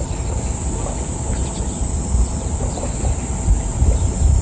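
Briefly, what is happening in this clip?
Steady, high-pitched insect chorus of trilling crickets, with an uneven low rumble underneath.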